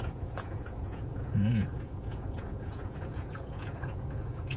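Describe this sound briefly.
A person chewing and biting into a rolled piece of pepperoni pizza, with scattered faint crunches from the crisp pastry.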